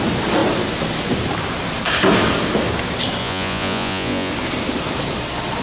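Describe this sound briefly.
Hall ambience in the pause between movements of an orchestral concert.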